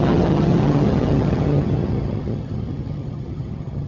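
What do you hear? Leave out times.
Ocean surf.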